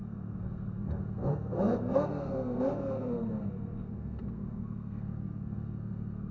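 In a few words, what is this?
car engine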